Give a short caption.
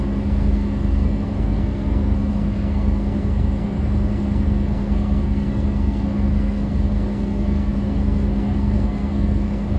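Scania K310UA articulated bus's diesel engine, heard from inside the cabin. It falls in pitch as the bus slows to a stop.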